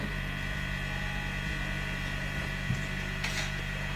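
Steady electrical hum and buzz, a low hum with a higher whine above it, with one brief hiss about three and a half seconds in.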